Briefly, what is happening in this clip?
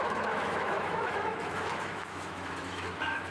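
Diesel engines of Cat high-reach demolition excavators running steadily under load, with continual crunching, cracking and clattering of concrete and steel as their tools break up the structure.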